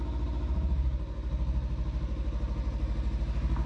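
Fuel-injected parallel-twin engine of a 2013 Kawasaki Ninja 300 idling with an even firing pulse, dipping briefly about a second in.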